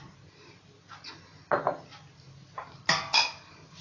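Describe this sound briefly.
Glassware handled on a wooden chopping board.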